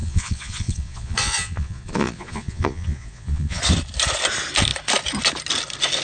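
Metal spoon stirring and knocking pieces of burnt seashell around a steel pot, a steady string of sharp clinks and scrapes, as the shells are worked with water into a lime paste. A low rumble lies under it throughout.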